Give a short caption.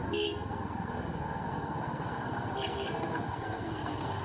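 Royal Enfield Classic 350's single-cylinder engine running steadily under way at cruising speed.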